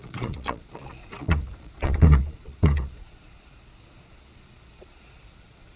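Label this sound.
padlock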